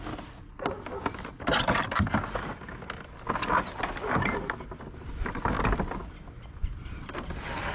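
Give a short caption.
A weathered wooden fence gate rattling and knocking as it is worked open by hand, with repeated sharp clicks and clinks of its metal latch.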